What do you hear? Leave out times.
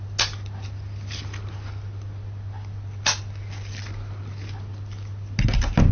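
Scissors snipping card with two sharp single snips.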